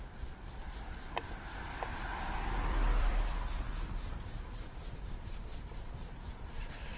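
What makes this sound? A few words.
insect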